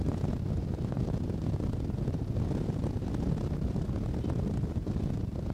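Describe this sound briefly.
Wind buffeting the camera microphone: a steady low rumble with no break.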